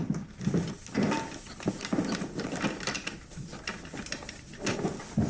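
Whiteboard being scrubbed clean with a hand-held eraser: fast, irregular back-and-forth rubbing strokes.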